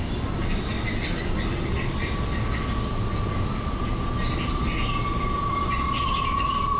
Jardin des Plantes, Caen, France - Here and there at the same place.
Inside the botanical garden, trying to be alone, recorded with the eyes closed.